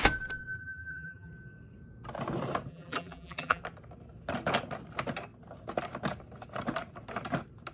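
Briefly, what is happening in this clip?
Hard plastic shape blocks clicking, knocking and rattling against a plastic shape-sorter toy train as they are handled and pushed into its holes.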